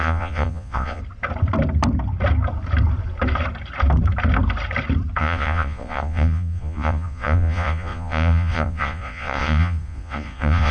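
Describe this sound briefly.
Water lapping and slapping irregularly against a stand-up paddleboard and the paddle dipping, picked up by a GoPro mounted on the board's deck, with a steady low rumble underneath.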